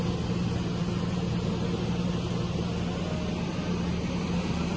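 Single-engine propeller light plane's engine and propeller droning steadily in flight, heard from inside the cabin.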